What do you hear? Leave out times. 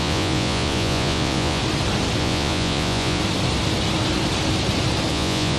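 Steady rushing rumble of barge unloading machinery handling iron ore and river rock.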